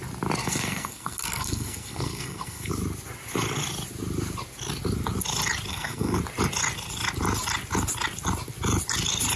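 A silver tabby cat purring faintly while it is stroked, a low rumble that swells and fades with each breath. Soft clicks join in during the second half.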